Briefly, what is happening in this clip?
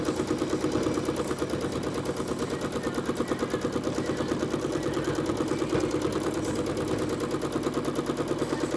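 Janome Skyline S9 sewing machine running continuously during free-motion quilting, its needle making a rapid, even clatter of strokes that speeds up and eases off a little as the quilt is moved under the foot.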